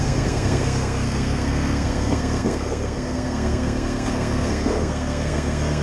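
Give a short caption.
Yamaha ATV engine running under throttle as the quad rides a trail.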